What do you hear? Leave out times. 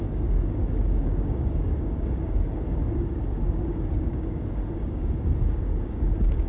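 Steady low rumble of road and engine noise heard from inside a moving car, with a few faint ticks and clicks.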